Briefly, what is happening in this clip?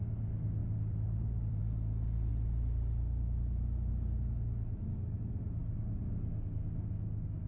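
Loaded dump truck's diesel engine running steadily on the move, with road noise, heard from inside the cab.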